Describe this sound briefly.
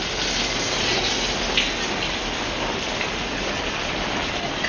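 Steady rain falling on a wet street.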